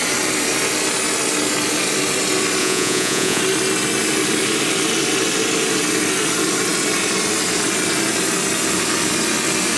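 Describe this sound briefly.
Drywall texture hopper gun spraying joint compound with compressed air for a knockdown texture.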